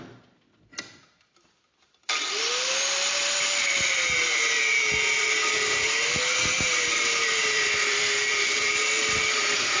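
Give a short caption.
Electric angle grinder cutting into the side of a magnetron held in a vise.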